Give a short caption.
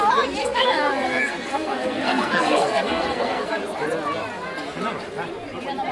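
Several people talking at once: overlapping conversation and chatter among a small group.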